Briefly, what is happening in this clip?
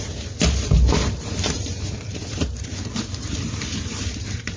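A sponge squeezed and kneaded by rubber-gloved hands through a thick, foamy cleaning paste of Comet powder, Ariel detergent and Fabuloso: irregular wet squelches and crackles, with a few sharper clicks.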